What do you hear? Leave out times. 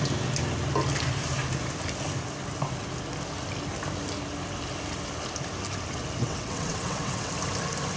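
Meat and potatoes frying in oil and masala in a pot, a steady sizzle with occasional clicks of a spoon against the pot as they are stirred: the bhuna stage of browning the curry before water goes in.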